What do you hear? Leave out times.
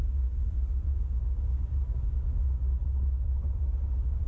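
Vehicle driving slowly on a gravel road, heard from inside the cabin: a loud, steady low rumble of engine and tyres on gravel.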